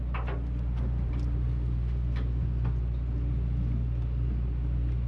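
Steady low hum of the fishing boat's onboard machinery, with a few faint clicks over it.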